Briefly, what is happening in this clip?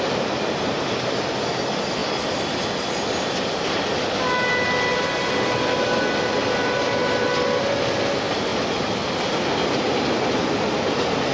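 Freight train hauled by an HXD1C electric locomotive crossing a steel truss railway bridge: a steady, loud rumble and clatter of wagon wheels on the rails.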